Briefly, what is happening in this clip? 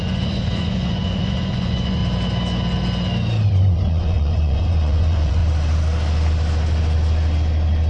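Transit bus's Cummins C8.3G natural-gas engine and Voith automatic transmission running, a 2005 Orion VII CNG: a steady low drone with a thin high whine that climbs slightly.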